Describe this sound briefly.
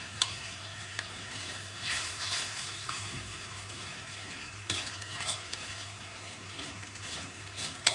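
Chilli sauce sizzling in a metal wok while a metal ladle stirs it, scraping and clinking against the pan now and then, as added cornflour slurry thickens the sauce.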